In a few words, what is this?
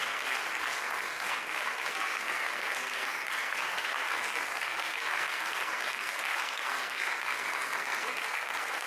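audience applause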